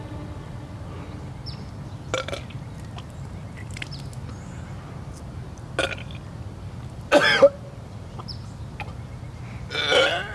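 A winded man bent double, gagging and dry-heaving in a few short bursts from the throat, with a longer strained, voiced retch near the end.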